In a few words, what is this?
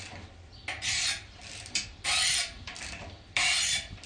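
ratchet wrench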